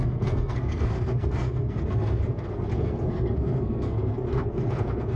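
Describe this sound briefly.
Small-gauge train running along the track, heard from the coach right behind the locomotive: a steady loud rumble with frequent light clicks.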